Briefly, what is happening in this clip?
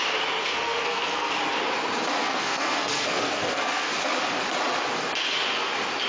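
Automatic oil-bottle filling, capping and labeling line running: a steady mechanical hiss and rattle with sharp knocks and clacks at irregular moments.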